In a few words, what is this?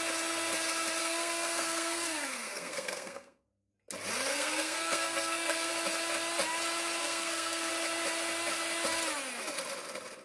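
blender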